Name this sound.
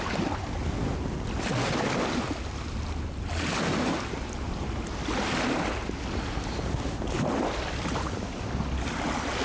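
waves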